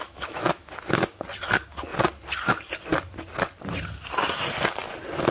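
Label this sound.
ice chewing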